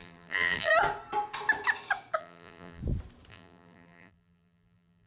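A run of short, high-pitched, squeaky vocal cries over about two seconds, then a single dull thump.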